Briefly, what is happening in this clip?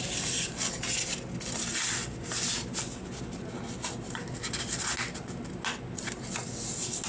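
Origami paper rustling and crinkling as hands open a folded paper envelope, slip a folded banknote inside and press the flaps flat, with short irregular crackles and sharp little clicks throughout.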